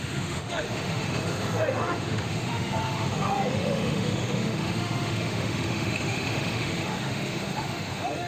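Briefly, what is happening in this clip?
Street-protest crowd noise.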